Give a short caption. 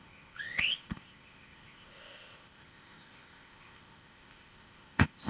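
Shepherd's whistle commands directing a working sheepdog.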